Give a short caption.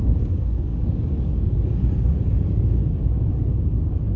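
Steady low rumble of tyre and engine noise inside a moving car at expressway speed.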